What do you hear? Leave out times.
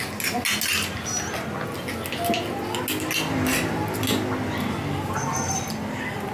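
Steel spoon clicking and scraping against a plate while hollow golgappa (panipuri) shells are cracked open and filled with potato stuffing.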